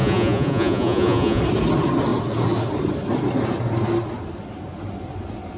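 Keihan 700-series two-car electric train passing close by on curved track, its wheels rumbling and clicking over the rails. The sound falls away sharply about four seconds in as the rear car goes past.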